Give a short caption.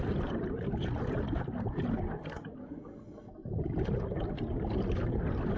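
Diver breathing through an Atomic scuba regulator, heard underwater.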